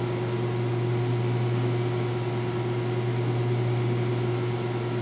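Steady low hum of room background noise, with a fainter, higher steady tone above it and light hiss.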